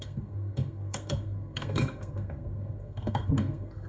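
Metal spoon stirring a thick milk, yogurt and chia seed mixture in a glass mug, with irregular light clicks of the spoon against the glass.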